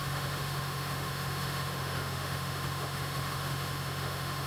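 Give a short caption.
Supercharged 5.4-litre V8 of a RENNtech-tuned Mercedes SL55 AMG, breathing through long-tube headers, revved in several throttle blips. A high supercharger whine winds down after each blip.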